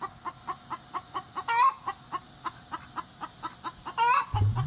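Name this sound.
chicken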